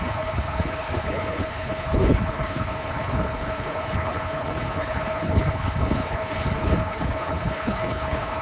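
Duramax diesel boom truck running with a steady high whine over a low rumble, unchanging in pitch. Low gusts of wind hit the microphone about two and five seconds in.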